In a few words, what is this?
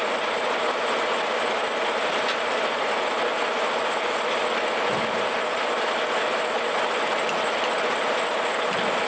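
reversing alarm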